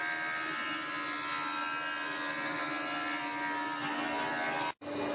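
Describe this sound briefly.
Woodworking machines running steadily in a carpentry shop, a loud whining hum with several steady tones.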